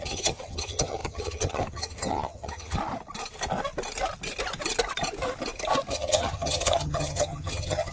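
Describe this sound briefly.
Small engine of a field water pump running with a rapid, dense clatter.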